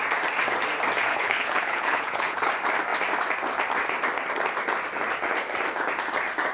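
A crowd applauding: many hands clapping in a steady, sustained round of applause.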